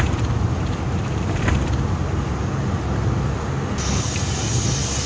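A car in motion heard from inside the cabin: a steady low rumble with no break. About four seconds in, a brighter hiss joins it.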